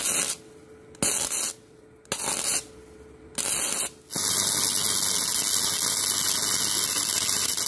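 MIG welder arc crackling. It strikes in four short bursts of about half a second each, then runs as a steady weld from about four seconds in.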